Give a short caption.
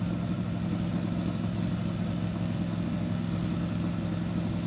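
Turbocharged Buick straight-eight engine in a land-speed streamliner idling steadily.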